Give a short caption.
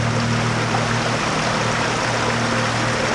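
Rushing stream: an even wash of water running over rocks.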